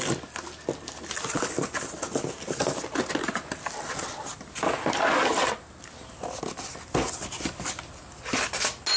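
Cardboard box being opened by hand: flaps pulled open and torn, with scraping and crackling cardboard, and a longer rustle about four and a half seconds in.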